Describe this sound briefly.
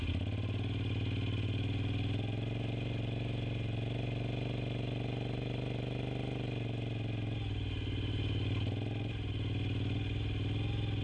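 Honda NC750X's 745 cc parallel-twin engine running as the motorcycle is ridden off-road, heard loud from on board. The engine note eases off and picks up again several times as the throttle is closed and reopened.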